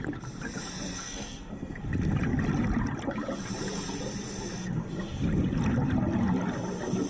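Underwater breathing through a diving helmet: a high hiss of air on each inhalation, three times, alternating with a low rumble of exhaled bubbles. It repeats in a steady cycle about every three and a half seconds.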